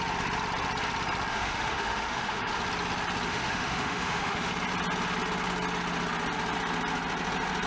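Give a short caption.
1964 Deutz D15 tractor's single-cylinder air-cooled diesel engine running steadily under load while it pulls a plough through the soil.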